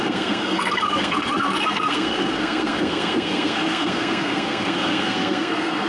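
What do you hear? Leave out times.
Road and tyre noise inside the cabin of a Mercedes-Benz EQC electric SUV driving at speed: a steady rushing hum with no engine sound.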